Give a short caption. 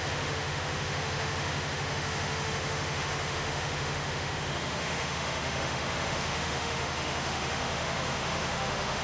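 Lycoming O-320 four-cylinder air-cooled aircraft engine and its Warp Drive propeller running steadily, heard from inside the cockpit with wind rush, on approach to land.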